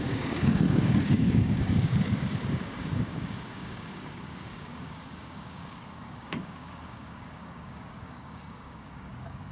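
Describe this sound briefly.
Motor glider landing and rolling out on the runway.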